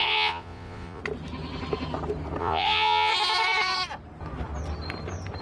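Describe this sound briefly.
Goats bleating close by.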